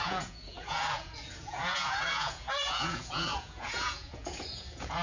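A flock of domestic geese honking again and again, loud harsh honks coming about every half second to a second, some overlapping.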